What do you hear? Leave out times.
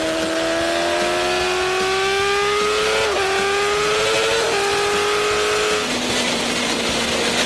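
Racing motorcycle engine heard from an onboard camera at full throttle.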